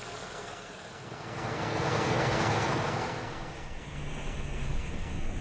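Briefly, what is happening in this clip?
Off-road 4x4 engines labouring through deep mud and water, in several clips cut together.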